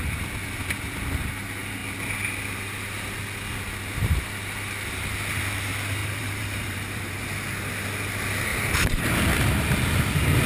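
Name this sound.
airplane engine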